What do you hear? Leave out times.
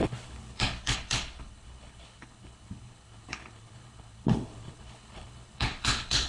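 Sharp metal knocks on a Toyota G285 differential carrier as it is worked loose from the third-member housing, the bearing caps already loosened. The knocks come in groups.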